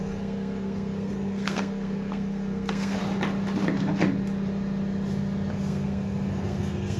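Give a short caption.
Steady low electrical hum.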